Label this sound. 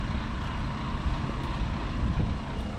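vehicle engine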